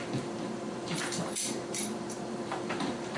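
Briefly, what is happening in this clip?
A cat's paws and claws scrabbling and skidding on a hardwood floor as it pounces, a scatter of irregular taps and scrapes.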